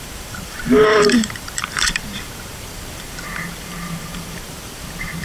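A short, muffled voice-like call about a second in, followed by a few sharp clicks, over a faint hiss.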